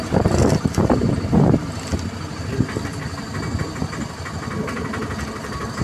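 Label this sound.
voices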